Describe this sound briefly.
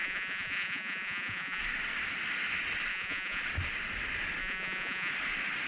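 Rushing whitewater of a high-flow alpine river heard from a kayak in the rapids: a steady, loud hiss of churning water.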